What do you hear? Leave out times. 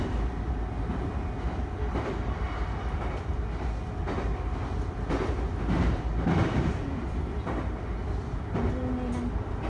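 Shinano Railway train running, heard from inside the carriage: a steady low rumble with repeated clicks of the wheels over the rails.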